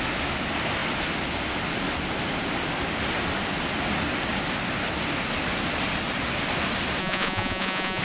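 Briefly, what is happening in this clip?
Mountain river white water pouring over and between boulders in small cascades.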